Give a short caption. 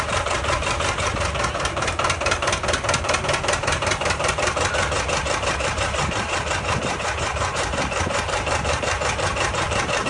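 John Deere 80 tractor's two-cylinder diesel engine running, with a steady, rapid beat of firing pulses.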